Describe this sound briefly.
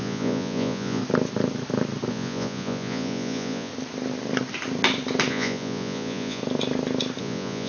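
Kitten purring steadily and faintly, close to the microphone, with a few faint clicks over it.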